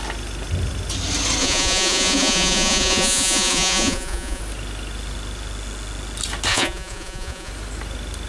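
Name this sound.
model locomotive motor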